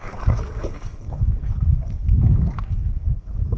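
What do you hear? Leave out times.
Sea water sloshing and lapping around a camera held at the surface.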